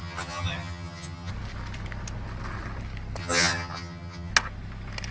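Car engine idling steadily, heard close to the tailpipe, with brief voices and a sharp click partway through.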